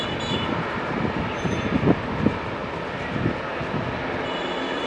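Piaggio P.180 Avanti twin pusher turboprop taxiing: steady engine and propeller noise with a faint high whine, and a few soft low thumps around the middle.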